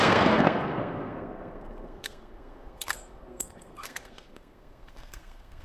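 A single rifle shot, its echo rolling away through the forest over about two seconds. Then a few sharp metallic clicks as the rifle is handled, and footsteps on a dirt road near the end.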